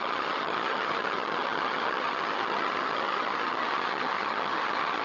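Water rushing down a waterfall's rock steps close by: a loud, steady rush.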